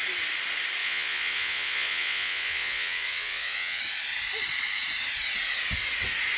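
Instant Pot pressure cooker venting steam through its release valve, letting out the pressure left after the natural release: a loud, steady hiss that cuts off suddenly near the end.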